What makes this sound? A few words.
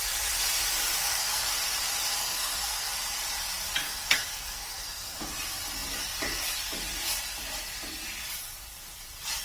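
frying pan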